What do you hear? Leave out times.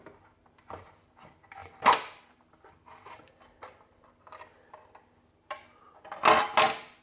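Plastic dust bin and filter of a Vorwerk Kobold VR300 robot vacuum being opened and handled: a series of clicks and short plastic scrapes and rattles as the dust-clogged filter is taken out.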